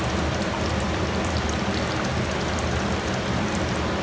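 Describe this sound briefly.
Pork simmering in adobo sauce in a pan, a steady bubbling with a low hum underneath, and a few light knocks from a wooden spatula.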